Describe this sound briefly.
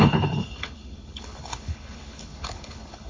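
A screwdriver and small metal parts clicking and rattling at a dishwasher's sheet-metal electrical junction box.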